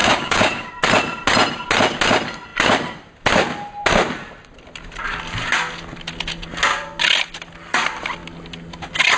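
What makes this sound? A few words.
shotgun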